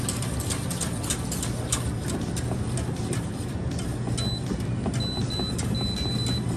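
Wire whisk clicking and scraping against the sides of a stainless steel stockpot of boiling sauce, over a steady low drone. A few short high beeps come in the middle.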